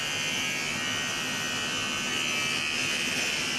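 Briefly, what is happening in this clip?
Electric shaver buzzing steadily as it is run over a freshly shaved scalp.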